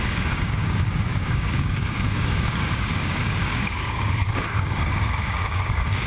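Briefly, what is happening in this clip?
Jump plane's engine drone in the cabin.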